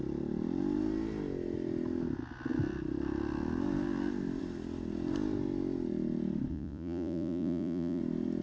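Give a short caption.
Quad ATV engine running under load in mud, revving up and down.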